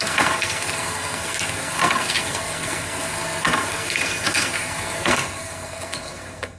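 Lego great ball contraption running: Lego motors and gears whirring while small plastic balls rattle and clatter through the modules, with a louder clack about every second and a half. The running sound fades and stops near the end.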